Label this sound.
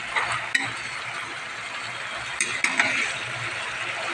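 frying pan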